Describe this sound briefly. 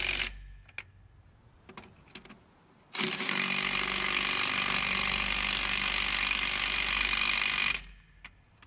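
Impact wrench running lug nuts onto a truck's dual rear wheel.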